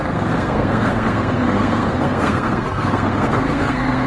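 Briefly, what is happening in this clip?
Parallel-twin adventure motorcycle engine running under way at fairly steady revs, over a steady hiss.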